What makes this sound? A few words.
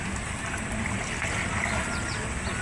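water splashing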